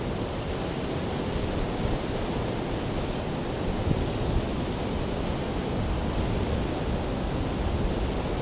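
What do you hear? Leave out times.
Steady rushing of river rapids spilling over a weir, a continuous noise with no voices.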